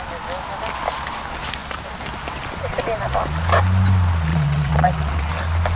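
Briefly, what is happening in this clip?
Horses trotting on a sand arena, their hoofbeats soft and scattered, with voices in the background.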